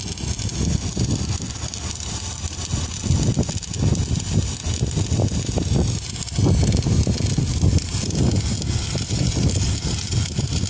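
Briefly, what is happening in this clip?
Wire-feed welding arc of a magnetic automatic pipeline welding carriage, crackling steadily as it welds a steel pipe joint.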